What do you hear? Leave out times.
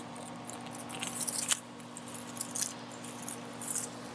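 Dry, dying garlic stalks and leaves rustling and crackling in irregular scratchy bursts as garlic plants are grasped and handled, over a faint steady low hum.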